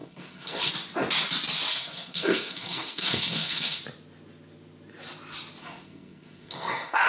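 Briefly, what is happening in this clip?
French bulldogs barking and yapping in repeated short bouts, with bursts of harsh, hissy noise between the barks.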